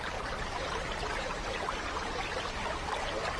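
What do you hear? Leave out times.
Stream water trickling and splashing over rocks in a small cascade, steady throughout with fine flickers of splashing.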